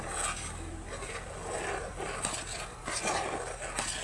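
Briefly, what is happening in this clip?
Metal spatula scraping and clinking against an aluminium wok while stirring coconut milk being cooked down into latik.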